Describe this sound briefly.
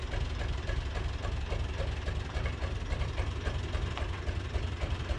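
UTB tractor's diesel engine running steadily at low revs as the tractor moves slowly forward.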